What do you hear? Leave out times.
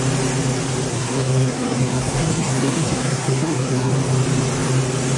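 Gravity-feed air spray gun hissing steadily as it sprays paint onto a car door.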